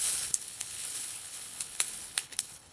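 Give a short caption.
Damp grass-and-twig tinder bundle burning and hissing in swells.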